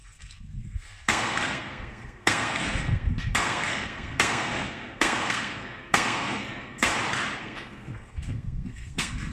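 A string of about ten rifle shots at a steady pace of roughly one a second, each sharp crack followed by a ringing echo. The last three are quieter.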